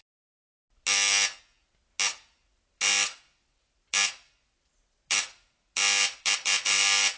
Doorbell of an old flat recorded using a RODE NTG2 and a Zoom H4N Pro.